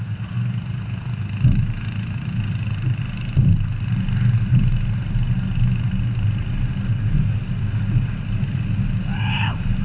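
Supercharged burnout-car engine running at low revs as the car rolls, with sharp cracks about one and a half and three and a half seconds in.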